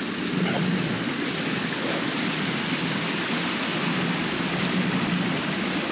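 Steady rushing outdoor noise, even from low to high pitch, with no distinct events.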